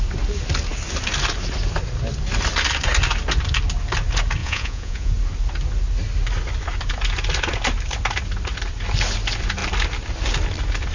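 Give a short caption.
Inside a slowly rolling passenger rail coach.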